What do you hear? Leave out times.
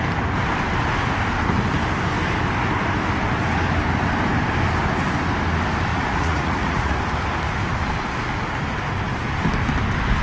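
Jet aircraft engine noise.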